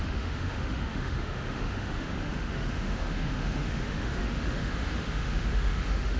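Street traffic on a wet road: a steady hiss of tyres on wet asphalt over a low rumble of engines.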